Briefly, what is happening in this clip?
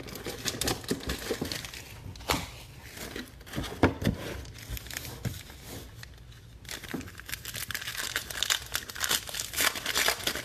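Foil trading-card pack wrappers crinkling and tearing open, with cards handled on a table between.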